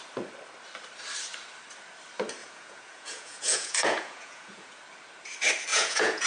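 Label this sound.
vegetable peeler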